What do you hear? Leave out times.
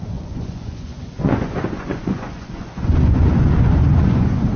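Thunderstorm.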